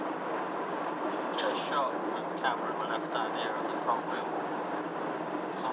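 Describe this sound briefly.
Steady engine drone and tyre noise inside the cabin of a car with a 1.9 diesel engine, driving along a winding road.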